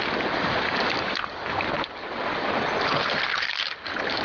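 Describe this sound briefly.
Shallow stony river running, with splashing as hands work in the water and sharp clicks of river rocks knocked together as they are set down in the streambed.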